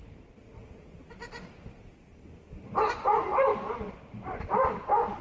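Nubian goat bleating: a bleat lasting about a second, starting about halfway through, then two shorter bleats close together.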